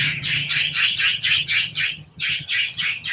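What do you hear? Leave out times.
A bird calling.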